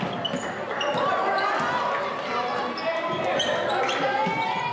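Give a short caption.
A basketball being dribbled on a hardwood gym floor during live play, with many overlapping voices of players and spectators carrying through a large, reverberant gymnasium.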